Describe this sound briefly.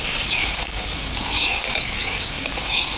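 A hand mixing dry, powdery roasted gram flour into grated beetroot in a metal bowl.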